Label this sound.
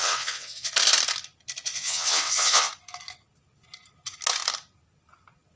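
rattling container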